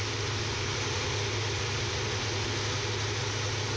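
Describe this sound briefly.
Air Tractor 402B's PT6A turboprop engine and propeller running steadily in flight, heard from inside the cockpit: a loud, unchanging low hum over a wide rushing noise.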